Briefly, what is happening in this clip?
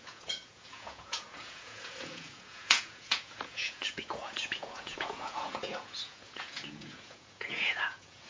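A man whispering close to the microphone, with a few short sharp clicks.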